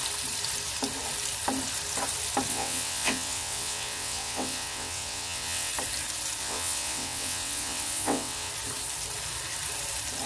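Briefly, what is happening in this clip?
Coarsely ground onion paste sizzling in hot oil in a non-stick kadhai as it fries toward golden brown, with a steady hiss.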